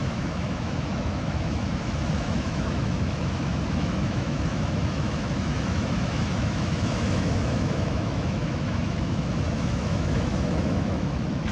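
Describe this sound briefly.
Ocean surf breaking on a stony shore.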